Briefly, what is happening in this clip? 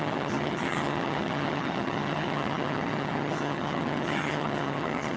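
Steady rushing of the Rhine Falls and the fast-flowing Rhine, with a crow cawing a few times over it.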